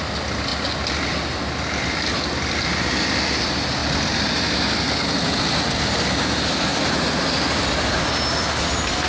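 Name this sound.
tram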